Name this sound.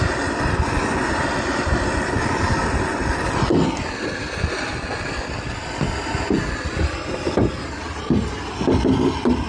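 gas torch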